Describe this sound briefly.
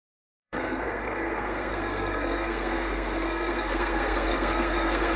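Steady drone of a diesel bus engine with road noise, heard from inside the cab while cruising on a highway.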